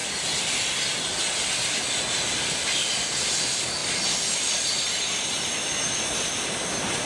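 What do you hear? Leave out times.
A long freight train of railway tank cars rolling past close by: a steady rumble and clatter of steel wheels on the rails.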